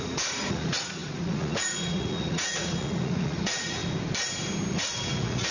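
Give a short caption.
Hammer blows on thin sheet metal laid in a steel channel, as the strip is beaten into shape.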